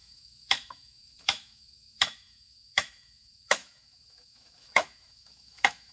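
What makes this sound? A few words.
knocking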